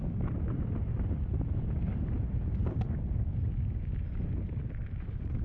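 Heavy wind buffeting on the microphone of a camera riding a mountain bike downhill, a loud steady rumble, with scattered clicks and rattles from the bike jolting over the dirt trail. A louder rush comes near the end.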